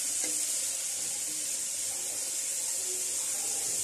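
Sliced onions and garlic sizzling in hot oil in an aluminium pot as they brown, stirred with a wooden spatula: a steady hiss.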